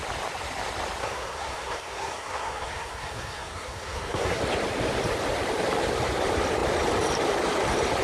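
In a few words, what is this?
surf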